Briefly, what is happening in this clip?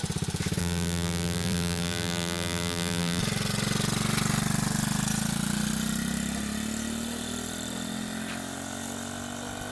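Homemade go-kart's small engine running, its speed rising and falling.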